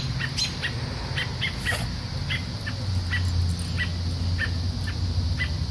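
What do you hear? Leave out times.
American robins giving rapid, repeated sharp alarm calls: agitated parents scolding intruders near their fledglings.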